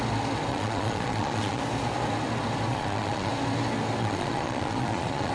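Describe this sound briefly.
Steady low mechanical hum of room machinery, unchanging throughout, with a few faint light clicks.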